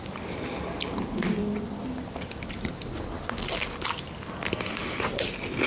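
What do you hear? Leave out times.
Close-miked eating: chewing with many sharp, wet mouth clicks, from fresh strawberry and black forest cake.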